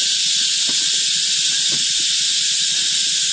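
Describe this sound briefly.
Cicada chorus: a steady, high-pitched hiss that holds unchanged throughout.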